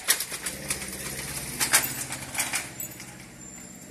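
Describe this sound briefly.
Street traffic.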